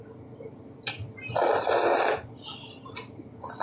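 A person slurping up a mouthful of chow mein noodles in one loud slurp of under a second, with a few short wet mouth clicks from chewing before and after it.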